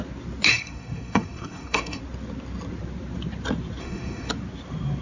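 Small serrated jeweler's snips cutting a strip of 10 karat yellow gold solder into pallions. Several sharp snips a second or so apart, the loudest about half a second in.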